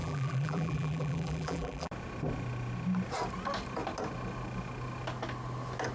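Small plastic clicks and taps as a Playmobil skeleton figure is handled and knocked against the plastic toy house, scattered irregularly over a steady low hum.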